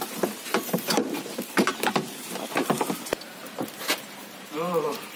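A thin metal hook tool scraping and clicking against the plastic spin basket and rim of a twin-tub washing machine: a rapid string of sharp clicks and scrapes that stops about four seconds in. The tool is fishing out clothing trapped under the spin basket, which had been slowing the basket's spin.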